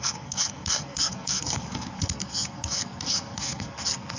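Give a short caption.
Pen writing and scratching on paper close to the microphone: a dense run of quick scratches and taps.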